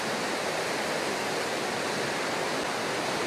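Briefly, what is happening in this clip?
Steady, even rushing noise of sea ambience with no distinct splashes or other events.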